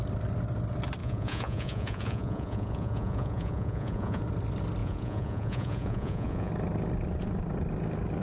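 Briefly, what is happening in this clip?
Engine of a motorised outrigger fishing boat running at steady speed, a loud, even, low drone, with a few light clicks now and then.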